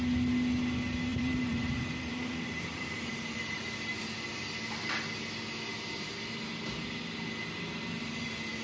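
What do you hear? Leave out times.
Electric motor of a vertical clay mixer running steadily, turning its stirrer shaft and paddle in a stainless steel drum: a continuous mechanical hum with a steady low tone and a thin high whine.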